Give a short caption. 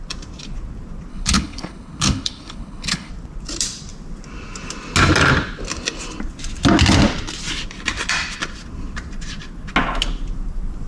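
Hands working on a pack of 21700 lithium-ion cells: clicks and knocks of the cells and tools on a wooden desk, with stretches of rustling and tearing from tape and insulating paper being handled.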